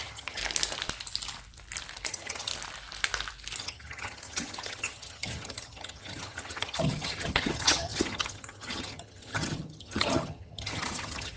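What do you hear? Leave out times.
Hands stretching, squeezing and kneading crunchy slime, which crackles and crinkles.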